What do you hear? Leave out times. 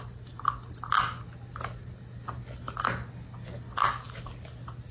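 Puppy chewing and crunching on a hard chew.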